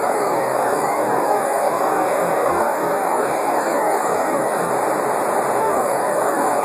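Steady cabin noise of a Boeing 757 airliner in its climb after takeoff: an even, unchanging rush of engine and airflow noise heard from a seat inside the cabin.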